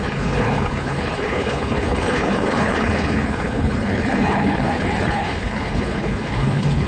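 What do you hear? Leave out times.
Street noise of car engines, one revving up hard early on, over a steady drone from a low-flying helicopter.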